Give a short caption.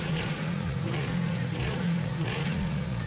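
A loud car engine running and revving unevenly.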